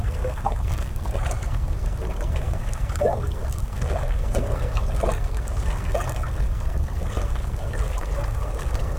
J. Basanavičiaus g., Utena, Lithuania - river rase
8 March 2019, 15:38